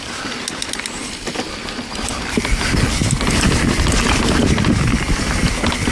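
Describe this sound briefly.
Mountain bike riding a rough trail.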